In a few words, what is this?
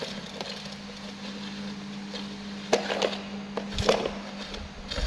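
toy car wheels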